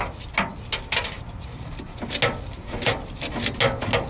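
Hand ratchet clicking in short back-and-forth strokes, a sharp click every half second or so, as small 7 mm bolts are backed out of the plastic fuel-filler housing.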